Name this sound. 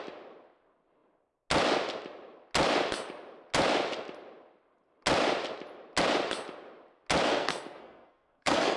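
rifle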